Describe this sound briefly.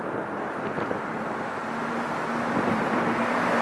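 Vehicle noise.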